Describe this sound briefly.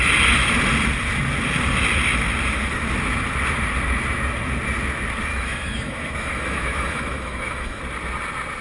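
Wind rushing over a GoPro HD Hero2 together with longboard wheels rolling on asphalt during a fast downhill run.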